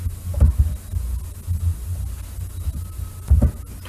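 A low steady hum with two soft low thumps, one just after the start and one near the end.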